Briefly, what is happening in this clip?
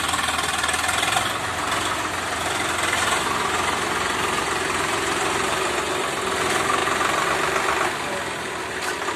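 Swaraj 744 FE tractor's three-cylinder diesel engine running steadily under load while pulling a loaded trolley through mud.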